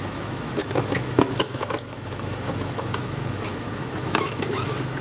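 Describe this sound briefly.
Paperwork and a cardboard pistol box with its foam insert handled and shuffled, giving scattered light clicks, taps and rustles.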